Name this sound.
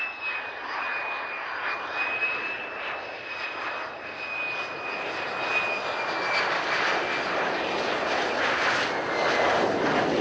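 jet engine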